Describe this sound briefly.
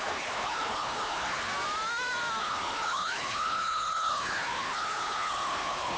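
Large stadium crowd cheering, with several long, high-pitched shouts gliding up and down over the steady crowd noise.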